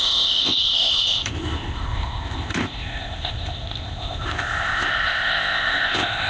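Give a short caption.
Battery-powered Halloween decorative book boxes playing short recorded spooky sound clips from their built-in speakers, one after another as their buttons are pressed. The first clip is a high wavering tone, and a few sharp clicks come between the clips.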